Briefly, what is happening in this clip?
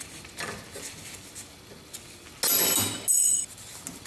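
Metal clinks and scrapes of pliers working a metal retaining clip off a brake hose bracket.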